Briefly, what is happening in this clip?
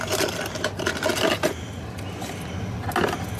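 Hand rummaging in a plastic parts organizer: sharp plastic clicks and knocks, with small metal parts rattling and rustling in plastic bags.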